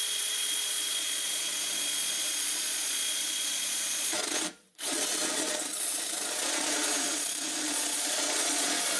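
Cordless DeWalt drill spinning a hole saw through an aluminium road-sign sheet, cutting a hole, with a steady high whine over the cutting noise. It runs in two stretches with a short pause about four seconds in, and stops about a second before the end.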